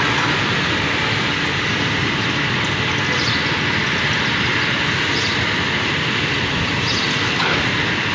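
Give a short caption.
Excavator running steadily as it works demolition debris, with a few sharp clanks and crashes of debris.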